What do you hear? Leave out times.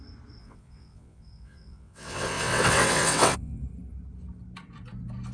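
Light metal clinking and scraping of rusted pressed-steel toy truck parts being handled.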